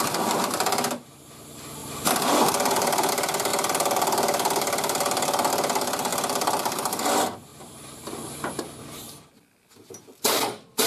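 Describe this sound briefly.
Pneumatic air ratchet, an old Rodac, spinning fender bolts on a truck.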